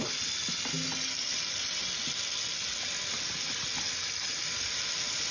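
Kitchen faucet running steadily into a stainless steel sink, its stream splashing into the sink beside and over raw oxtails, filling it so the meat can soak.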